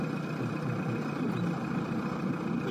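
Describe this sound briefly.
JCB 3DX backhoe loader's diesel engine running steadily at idle.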